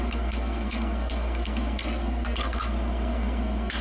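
Small metal tool scraping and clicking inside an emptied aluminium can-type electrolytic capacitor shell as the old residue is cleaned out: irregular light metallic clicks and scrapes over a steady low hum.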